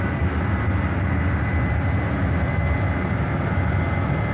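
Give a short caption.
Boeing 737-800's twin CFM56-7B jet engines at take-off thrust on the take-off roll: a steady deep rumble with a thin whine on top that climbs slowly in pitch as the aircraft gathers speed.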